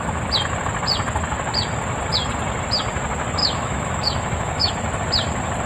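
A bird repeating a short falling whistle about once every half second or so, over a steady high-pitched whine and a low rushing background noise.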